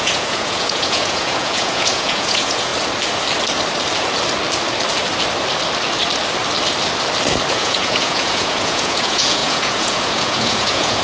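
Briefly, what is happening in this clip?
Heavy rain falling steadily, an even hiss of downpour, with occasional sharp clicks scattered through it.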